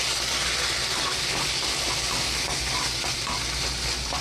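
Baby squid sizzling steadily in hot grapeseed oil and freshly added mirin in a deep pan over high heat, with a plastic spatula stirring them and scraping or tapping the pan now and then.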